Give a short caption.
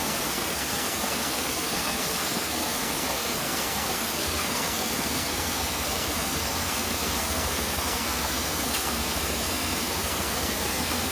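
Small, shallow forest stream running over rocks in little cascades: a steady, even rushing of water.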